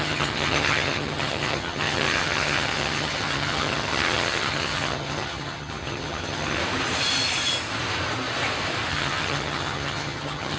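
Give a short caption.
Freight train of covered steel-coil wagons rolling past at close range.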